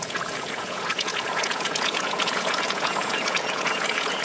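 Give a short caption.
Goat head curry boiling hard in a large aluminium pot.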